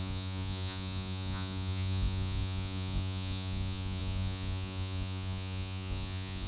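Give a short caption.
A steady chorus of insects: one high, even shrill that grows slowly louder, with a faint low rumble underneath.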